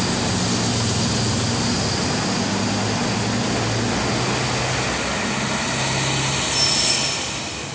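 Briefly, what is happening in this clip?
Siemens Desiro class 10 diesel multiple unit pulling along the platform and passing close by.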